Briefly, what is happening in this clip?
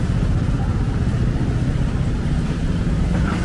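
Low engine rumble of a motor vehicle on a city street, slowly getting quieter.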